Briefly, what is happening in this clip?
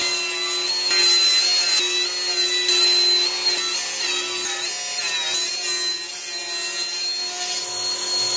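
Table saw ripping pine boards: a steady high whine over the cutting noise.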